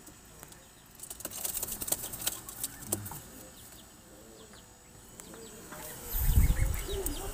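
Domestic pigeons moving and fluttering in a wire coop: faint scattered rustles and clicks, then a low thump about six and a half seconds in, followed by a few faint low bird calls.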